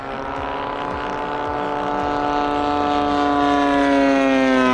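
Propeller engine of a large-scale radio-controlled model warbird on landing approach: a steady drone that grows louder as the plane comes in low over the runway, its pitch sliding down near the end as it passes and settles to land.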